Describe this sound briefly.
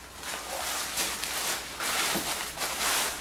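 Plastic courier mailer and the clear plastic wrap around a boxed keyboard rustling and crinkling in irregular surges as the box is pulled out of the bag.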